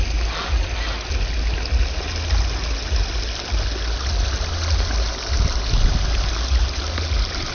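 Shallow water trickling steadily over muddy ground, under a low rumble that rises and falls.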